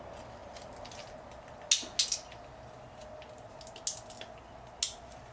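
Blue-and-gold macaw cracking and gnawing at a walnut shell with its beak: two sharp cracks close together about one and a half seconds in, then two more spaced about a second apart later on.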